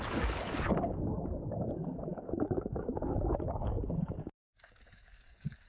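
A freediver plunging under the sea surface: a splashing rush of water for about a second, then muffled bubbling and gurgling heard underwater as he swims down. After a sudden cut about four seconds in, quieter underwater ambience with faint crackling.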